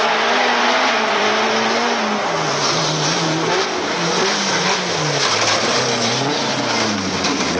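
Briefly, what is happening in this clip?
Group A rally cars' turbocharged four-cylinder engines (Mitsubishi Galant VR-4, Toyota Celica GT-Four, Lancia Delta Integrale) revving hard on gravel. The pitch climbs and drops over and over with each gear change and lift as the cars pass one after another.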